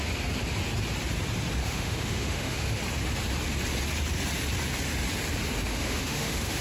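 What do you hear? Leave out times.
Steady hiss of rain and of traffic on wet city streets, over a heavy, uneven low rumble.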